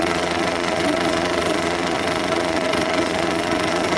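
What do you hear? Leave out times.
Cine film projector running: a steady mechanical whirr with a constant tone through it, never changing in level or pitch.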